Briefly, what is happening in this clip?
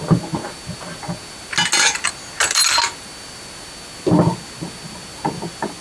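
A dimmer switch's metal mounting strap and screws being worked into an electrical wall box by hand.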